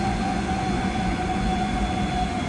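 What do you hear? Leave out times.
Cabin noise of a Boeing 757-300 taxiing: a steady engine hum with a low rumble from the wheels on the concrete.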